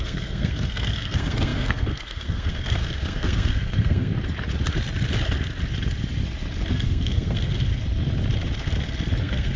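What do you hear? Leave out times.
Mountain bike rolling along a dirt forest trail.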